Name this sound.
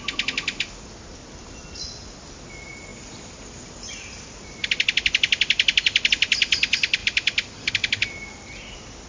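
clicking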